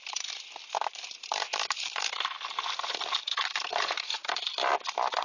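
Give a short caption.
Hands working a rubber door weatherstrip and plastic interior trim pieces into place on a pickup cab.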